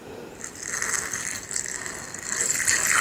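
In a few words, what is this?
pouring water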